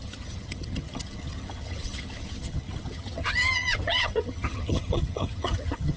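Animal calls: two short, wavering, high-pitched calls about three and a half seconds in, then a low rumble, and near the end a loud, drawn-out call that falls in pitch.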